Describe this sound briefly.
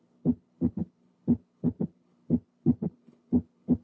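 Recorded heart sounds from a patient with a third heart sound (S3).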